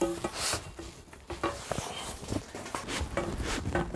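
A long mounting pole being fed through the slots along the side of a pop-up hunting blind, scraping and rubbing against the blind with irregular short knocks and clicks as it is pushed along.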